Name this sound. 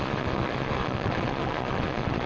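machine hum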